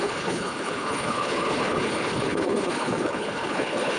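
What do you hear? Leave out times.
Double-deck passenger train rolling slowly past close by, its wheels rumbling on the track with a steady high squeal.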